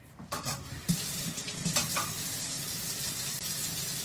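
Kitchen tap running water into the sink as a steady hiss that starts about a second in, after a couple of light clatters.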